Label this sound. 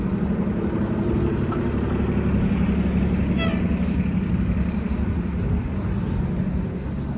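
bus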